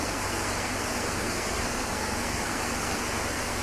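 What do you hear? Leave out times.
Steady, even hiss with nothing else in it: the noise floor of a silent archival film transfer.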